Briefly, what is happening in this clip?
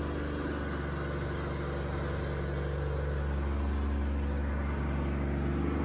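Vanair I300 diesel power unit running steadily, driving the truck's hydraulic crane as it is operated.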